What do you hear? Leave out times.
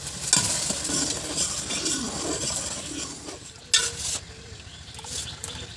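Stainless-steel dishes, pots and cups clanking and clinking as a pile of them is handled.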